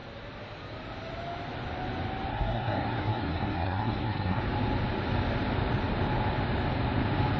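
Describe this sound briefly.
Boeing 777's twin GE90 turbofans spooling up to takeoff thrust.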